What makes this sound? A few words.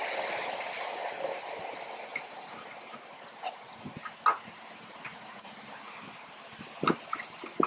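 hands on plastic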